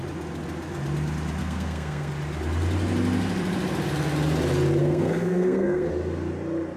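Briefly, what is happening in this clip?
Low steady background rumble.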